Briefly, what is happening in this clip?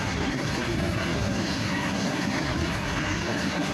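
Loaded aluminium coal gondolas of a freight train rolling steadily past: steel wheels running on the rail with a continuous rattle, over a faint steady low hum.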